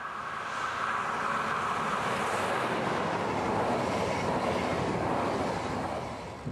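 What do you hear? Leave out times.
A locomotive-hauled train approaches and passes.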